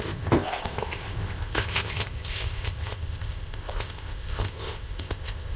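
Crinkling and rustling of clear plastic binder pockets and paper as cash and a paper savings-challenge sheet are slid into a ring cash binder, with scattered soft taps.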